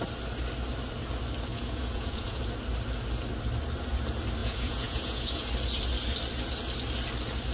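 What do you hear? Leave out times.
Breaded eggplant slices frying in a skillet of hot vegetable oil: a steady sizzle.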